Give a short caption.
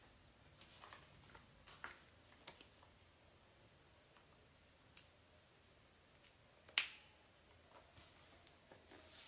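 Scattered faint clicks and taps over a low steady hum.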